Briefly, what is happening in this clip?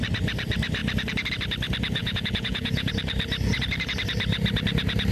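White-throated kingfisher chicks calling continuously in the nest, a rapid pulsing buzz held at a steady pitch.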